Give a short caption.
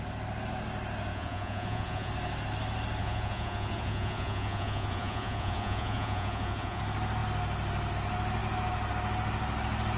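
Diesel engine of a loaded Nissan Diesel (UD) dump truck running steadily under load on a climb.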